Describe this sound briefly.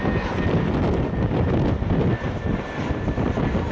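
Philippine Airlines Airbus A321 twin jet engines at climb power just after takeoff: a loud, steady rumble with a high whine that slowly falls in pitch as the airliner climbs away.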